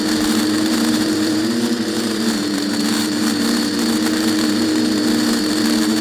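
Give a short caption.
Quadcopter's electric motors and propellers running up close, a steady buzzing hum whose pitch wavers slightly with the throttle, with a thin high whine above it.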